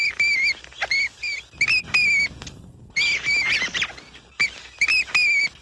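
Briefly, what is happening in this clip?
Bat squeaking.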